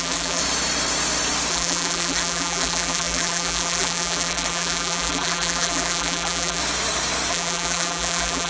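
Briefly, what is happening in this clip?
Wood-Mizer LT40Wide portable band sawmill running steadily at working speed, its engine and band blade going without a break.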